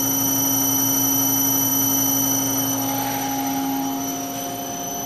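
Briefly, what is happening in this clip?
PM-727M mill's three-phase spindle motor running steadily at low speed on a VFD at about 13 Hz: a constant hum with a high whine.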